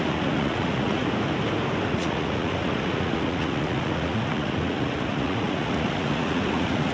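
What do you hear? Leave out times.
Steady rushing of a fast mountain river running over boulders and rapids.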